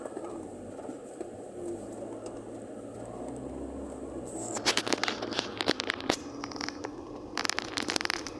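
Walking noises from a person carrying a handheld phone along a wet dirt road. After a steady low rumble, irregular crackling and scraping clicks start about halfway through and come in clusters.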